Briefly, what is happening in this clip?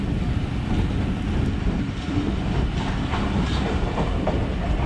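Passenger train running along the track, heard from on board: a steady rumble of the coaches with the wheels clicking over rail joints now and then.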